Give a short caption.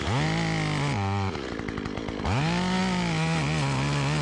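Stihl MS 193 two-stroke chainsaw revved in short bursts.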